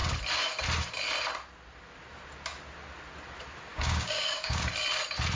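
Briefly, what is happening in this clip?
Husqvarna K1270 concrete saw's two-stroke engine being pull-started.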